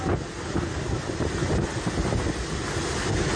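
Typhoon-force wind buffeting the microphone in rumbling gusts, with surf surging over the shore. A stronger gust swells near the end and then drops away.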